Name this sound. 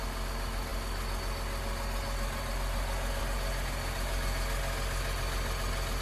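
truck engine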